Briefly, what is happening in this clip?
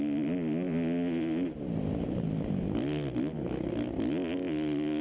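Onboard sound of a Yamaha YZ450F four-stroke motocross bike ridden hard around a dirt track. The engine revs climb and drop again and again as the rider accelerates and backs off for the turns.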